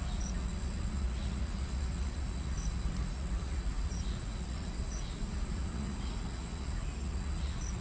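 Insects trilling steadily, a high, finely pulsing drone, with short high chirps every second or two over a low rumble.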